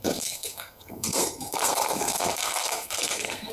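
Packaging crinkling and rustling as an Epson 001 yellow ink bottle is taken out, with scattered clicks and scrapes, busiest in the middle.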